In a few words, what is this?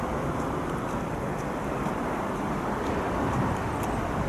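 wind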